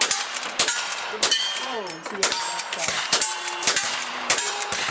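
Rapid string of rifle shots, roughly two a second, each followed by the ringing clang of a struck steel plate target.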